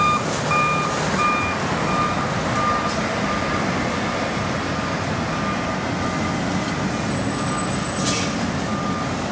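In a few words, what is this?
backup alarm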